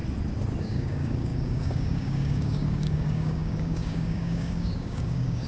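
Steady high-pitched insect chorus in the trees at dusk, with a low steady hum underneath and a few faint chirps.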